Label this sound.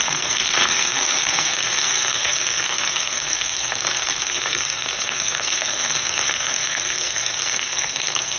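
frying food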